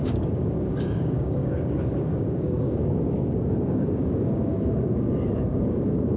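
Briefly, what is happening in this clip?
Steady cabin roar of a CRJ700 regional jet in flight: engine and airflow noise heard from a passenger seat, loud and unbroken.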